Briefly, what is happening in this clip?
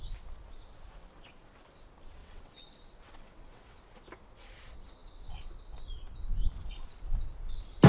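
Garden birds chirping and singing in short high phrases over a low wind rumble on the microphone.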